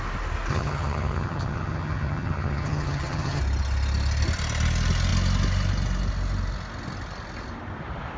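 1963 Pontiac Tempest's engine as the car pulls away, growing louder about three seconds in as it accelerates, then dropping off near the end as the car moves away.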